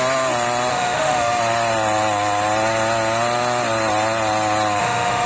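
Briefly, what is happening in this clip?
Small two-stroke petrol chainsaw cutting through wood logs. Its engine pitch drops sharply several times as the chain bogs down in the cut and climbs back each time.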